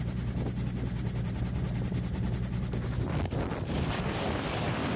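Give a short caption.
Gyrocopter engine idling steadily in flight, heard from inside the open cockpit with wind noise.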